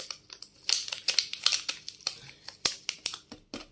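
A small plastic sachet crinkling and crackling as it is handled and torn open: a quick, irregular run of crisp crackles.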